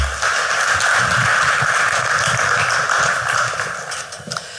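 Audience applauding, the clapping fading away over the last second or so. A brief low thump at the very start.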